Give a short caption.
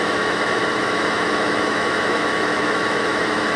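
Desoldering FETs from an ebike controller board: a steady electric hum with a fixed tone runs throughout.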